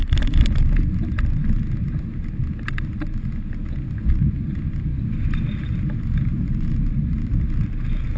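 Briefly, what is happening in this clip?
Wind buffeting the microphone of a bike-mounted camera as the bicycle sets off and rides along.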